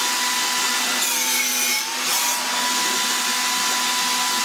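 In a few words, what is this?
table saw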